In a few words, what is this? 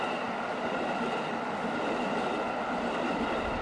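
train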